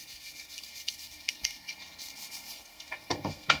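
Cloth rubbing over the plastic of a toner cartridge section in a series of faint, scratchy wiping strokes, cleaning off spilled toner. Near the end come two louder knocks of plastic being handled.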